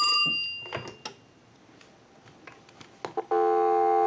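The twin bells of a Western Electric wooden wall telephone finish a ring and die away within the first second. A few clicks and knocks follow as the handset is lifted off the hook, and about three and a half seconds in a steady dial tone starts, heard from the receiver through an amplified pickup.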